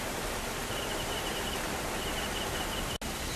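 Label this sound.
outdoor ambience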